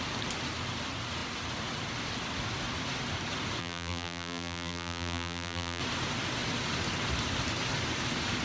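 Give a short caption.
Steady, even hiss of a thunderstorm, like rain falling, with no distinct thunder claps.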